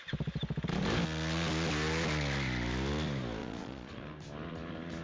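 KTM RC 390 drift bike's single-cylinder engine pulsing unevenly for about a second, then revving hard with its pitch rising and falling, over a long tyre squeal as the bike drifts.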